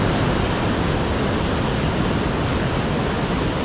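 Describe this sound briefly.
Ocean surf.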